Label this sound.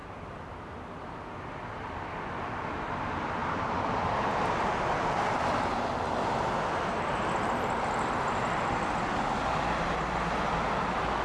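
traffic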